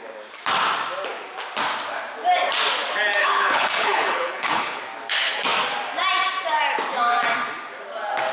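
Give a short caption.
A volleyball being played in an echoing gym: several sharp slaps of hands and arms striking the ball during a rally, each with a reverberant tail, while players call out between the hits.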